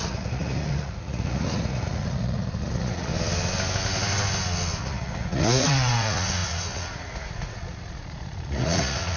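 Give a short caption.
Husqvarna two-stroke enduro motorcycle being ridden, its engine revving up and falling back again and again as the throttle is opened and closed.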